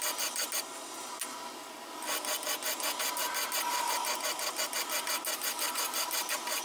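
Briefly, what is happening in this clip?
Hand file being stroked quickly and evenly across the edge of a clamped metal workpiece to finish the filed surface.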